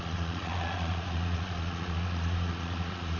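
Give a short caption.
Steady background hum and hiss of room noise, like a ventilation or air-conditioning fan.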